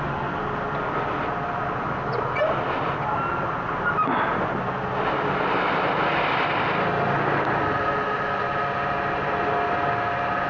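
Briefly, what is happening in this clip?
Fuel dispenser running as unleaded petrol is pumped through the nozzle into a plastic gallon jug, a steady hum throughout.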